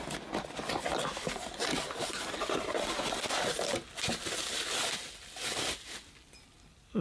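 A small cardboard gift box being opened and a mug in a clear plastic bag drawn out of it: plastic crinkling and rustling, with scattered clicks and taps from the cardboard, dying away near the end.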